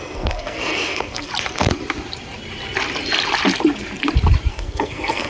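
Water splashing and sloshing as a plastic bucket is dipped into shallow pond water and tipped out, with scattered sharp knocks, the loudest a little over one and a half seconds in.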